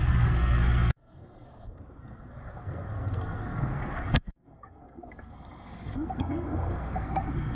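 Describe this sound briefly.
Underwater ambience picked up through an underwater camera housing: a low rumble with gurgling water.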